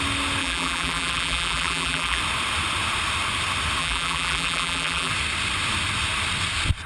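Steady rush of freefall wind over a helmet camera's microphone during a BASE jumper's tracking flight. It cuts off sharply near the end, leaving a few crackles.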